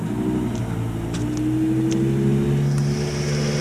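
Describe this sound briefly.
Straight-piped V10 of a BMW M6 (E63) driving up at low speed.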